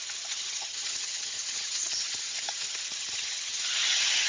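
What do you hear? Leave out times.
Vegetables stir-frying in oil in a steel wok: a steady sizzle, with a metal spatula scraping and clanking against the wok, which rings at each strike, through the first two-thirds.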